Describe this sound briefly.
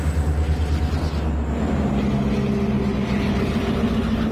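EMD diesel locomotives, a GP40-2W and a GP38-2, running on a local freight.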